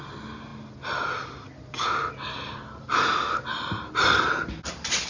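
A person breathing in short, breathy gasps and exhalations, four in a row about a second apart.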